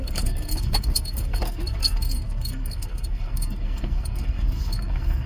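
Steady low rumble of a car driving slowly, heard inside the cabin, with frequent small metallic clicks and rattles.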